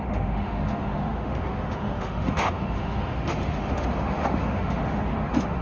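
Steady road traffic noise, with a few light taps, the clearest about two and a half seconds in.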